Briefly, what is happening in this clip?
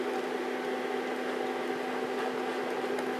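Caramel sauce of sugar, cream and butter bubbling in a saucepan as a wooden spoon stirs it, over the steady hum of a portable induction cooktop.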